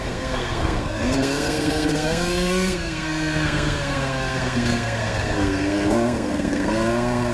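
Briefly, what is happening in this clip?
Kawasaki KX125 single-cylinder two-stroke dirt bike engine under hard riding on a motocross track. Its revs climb and drop in pitch again and again as the rider accelerates, shifts and backs off.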